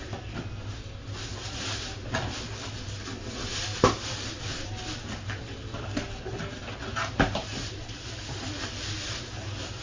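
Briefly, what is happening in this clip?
Scattered light clicks and taps from objects being handled on a desk, with a few sharper knocks, over a steady low hum.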